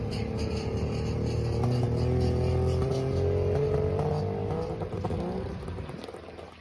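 Engine of a 1950s sports racing car revving hard as the car accelerates away, its note rising slightly, then fading as it drives off over the last second or two.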